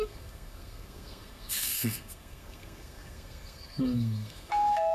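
Two-note doorbell chime, ding-dong, near the end: a higher note then a lower one, ringing on and fading. Before it, a short breathy laugh and a brief low hum from people at the table.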